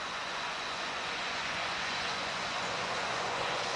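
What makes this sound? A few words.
diesel locomotive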